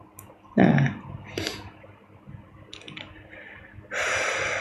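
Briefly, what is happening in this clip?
A man breathing audibly in a pause between sentences.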